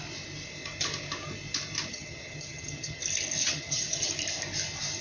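Drinking water poured from a plastic jug into a glass mug over ice cubes, a faint splashing trickle from about two and a half seconds in, after a few light clicks.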